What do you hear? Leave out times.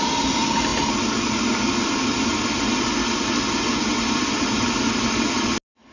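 Samsung top-load washing machine filling on a Deep Fill cycle.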